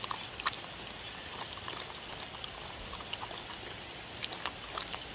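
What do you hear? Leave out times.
A dog eating soup, with a few short wet lapping and chewing clicks, over a steady high-pitched drone of insects.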